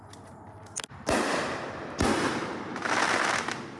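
Aerial fireworks bursting. A small pop about a second in is followed by two loud bangs about a second apart, each trailing off over a second or so, and then a noisy rush a little after three seconds in.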